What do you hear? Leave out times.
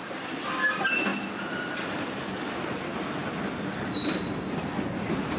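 Railroad cars rolling past on the track, a steady rumble with the wheels giving off short high-pitched squeals against the rails, repeated on and off.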